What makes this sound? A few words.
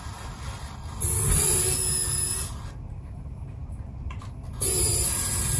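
toy robot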